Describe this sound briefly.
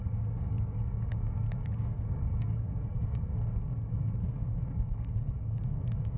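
Steady low rumble of wind and road noise on a bicycle-mounted camera's microphone while riding at speed in a pack of road cyclists, with scattered faint clicks.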